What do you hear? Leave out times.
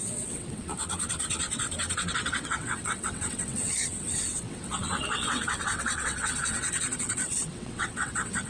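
Paper blending stump (tortillon) rubbing graphite into a Zentangle paper tile. Faint, quick back-and-forth scratchy strokes come in short runs with brief pauses between them.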